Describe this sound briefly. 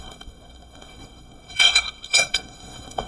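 Close-miked crunching bites of crispy fried chicken.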